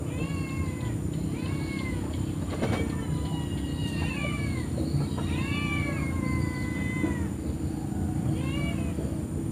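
An animal calling over and over: a dozen or so short meow-like cries that rise and fall in pitch, one of them longer about five and a half seconds in, over a low steady hum.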